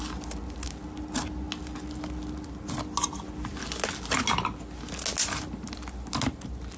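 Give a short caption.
Thick slime being handled: the plastic jar lid is unscrewed.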